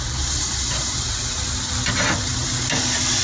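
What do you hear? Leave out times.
Marinated chicken breasts sizzling on a hot kamado grill grate, the hiss swelling as the lid stands open and they are turned with metal tongs.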